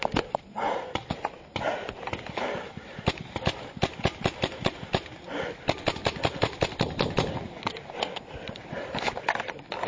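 Magfed paintball marker firing in rapid volleys of sharp pops, the fastest run at about six shots a second, with fainter shots in between.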